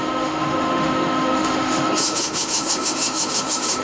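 Coins clicking rapidly against one another, several clicks a second, as a handful is tidied into a stack, starting about halfway through. Under it runs the steady hum of a coin pusher machine.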